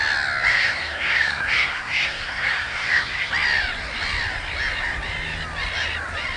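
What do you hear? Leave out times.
Many gulls calling at once: a dense, unbroken chatter of overlapping harsh calls.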